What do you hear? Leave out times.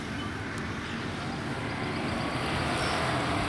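Pierce fire engine pulling away and turning through an intersection: a steady diesel engine rumble with tyre and road noise.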